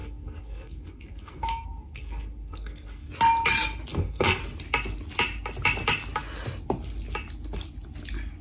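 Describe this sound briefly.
Eating at the table: utensils clinking against a dish, with scattered small clicks and some chewing.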